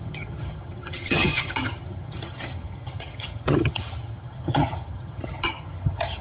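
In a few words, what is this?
cups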